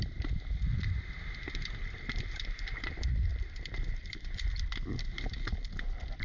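Underwater ambience picked up by a diving camera: many sharp, irregular clicks and crackles, the reef crackle of the seabed, over a low surging rumble of moving water.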